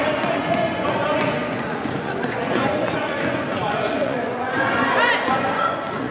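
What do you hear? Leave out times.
Basketball being dribbled on a gym's hardwood floor under constant chatter and shouting from spectators.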